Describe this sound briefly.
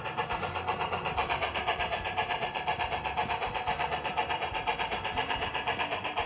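HO scale model train running on a layout.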